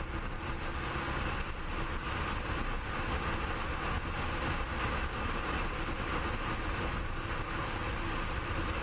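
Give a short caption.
BMW R1200R's boxer-twin engine running at a steady cruise while riding along an open road, with a steady rush of wind and road noise over it.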